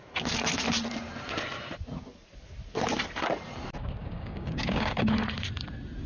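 Small plastic food containers cracking and bursting under a car tyre rolling over them on asphalt. Three separate crushes, about half a second in, midway, and near the end, each a quick run of sharp snaps and crackling.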